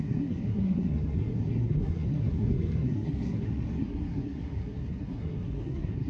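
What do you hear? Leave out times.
Boeing 777-300ER's GE90 engines heard from inside the economy cabin while the airliner taxis onto the runway: a steady deep rumble.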